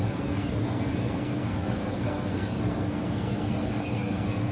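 Cabin noise inside an MTR M-train metro car on the move: a steady rumble of the running train with a constant low hum over it.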